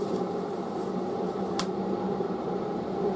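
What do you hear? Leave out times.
Steel parts and tools clinking and knocking against a bench vise over a steady hum.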